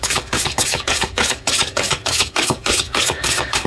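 A deck of oracle cards being shuffled by hand: a quick, even run of papery card flicks, about five a second, with a sharper snap right at the start.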